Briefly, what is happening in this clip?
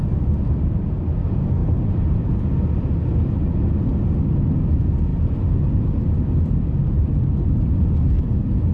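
Steady low rumble of a car driving at highway speed on a snow-covered road: continuous tyre and road noise with the engine underneath.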